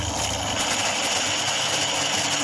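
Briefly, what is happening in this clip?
Electric spice grinder with a small glass jar grinding whole spices (cloves, black cardamom, cinnamon) to powder. After a few light knocks, the motor runs loud in three bursts, pulsed on and off. Its pitch falls as it winds down after each of the first two.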